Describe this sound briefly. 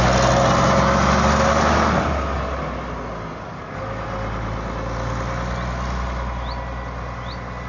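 Bristol VR double-decker bus driving past.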